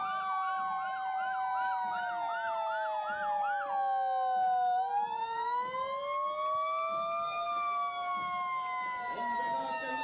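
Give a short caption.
Several fire engine sirens wailing at once, their pitches rising and falling out of step with each other.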